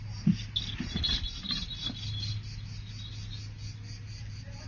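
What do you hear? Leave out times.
Steady, rapid insect chirping over a low steady hum, with scattered soft knocks and taps.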